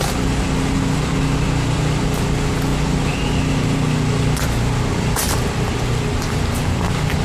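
A steady low mechanical hum with a few sharp, irregular snaps and clicks, the loudest two about four and a half and five and a half seconds in, as of twigs and storm debris underfoot.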